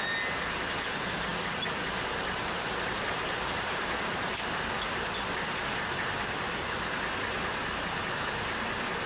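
Tow truck engine idling steadily while a car is hitched up for towing, with a few short sharp clicks, the loudest about four and a half seconds in.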